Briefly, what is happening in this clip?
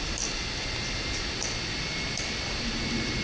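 Scattered faint clicks and taps.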